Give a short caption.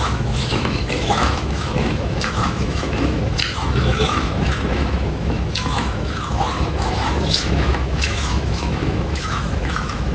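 Close-up crunching and chewing of freezer frost, with short crisp crunches coming irregularly throughout.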